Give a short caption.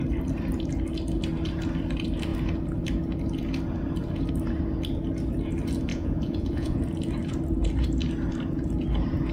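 Two cats chewing and biting raw chicken carcass, bones included.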